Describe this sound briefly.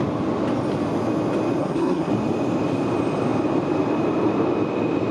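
Interior of an AS-02 metro train pulling out of a station and accelerating into the tunnel: the electric traction drive whines, rising in pitch, over the rumble of the wheels on the rails.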